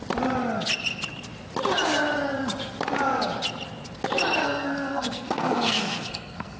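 Tennis rally: racquets strike the ball about every second and a quarter, six times in all. Each stroke is followed by a player's grunt that falls in pitch.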